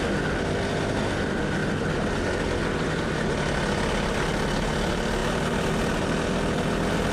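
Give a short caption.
Racing kart's Honda GXH50 single-cylinder four-stroke 50cc engine running at race pace. Its pitch rises and falls gradually as the kart speeds up and slows through the corners.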